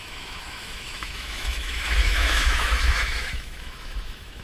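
Skis sliding over snow, a hiss that builds to its loudest about two to three seconds in and then eases, with wind rumbling on the camera microphone.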